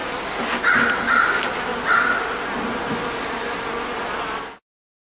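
Honey bees buzzing steadily around a top-bar hive, with three short bird calls about half a second in. The sound cuts off suddenly near the end.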